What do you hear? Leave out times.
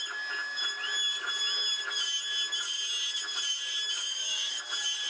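CNC router spindle whining steadily at a high pitch as its bit cuts into an oak beam.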